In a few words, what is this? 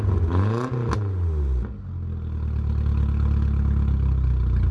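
car exhaust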